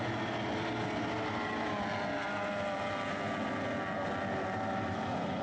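A pack of stock outboard racing boats running at racing speed, several high-pitched outboard engines whining together, their pitches shifting as the boats pass and turn.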